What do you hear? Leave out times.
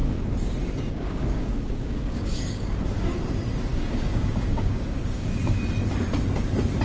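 Double-stack intermodal container cars rolling past on the rails: a steady low rumble of steel wheels with occasional clacks and a few brief, faint wheel squeals.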